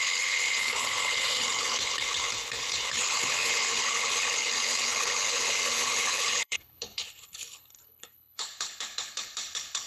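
Electric stand mixer running steadily with a high whine as its flat beater mixes pumpkin puree into creamed butter and sugar, cutting off suddenly about six and a half seconds in. Near the end there is a fast, even run of sharp ticks, about six a second.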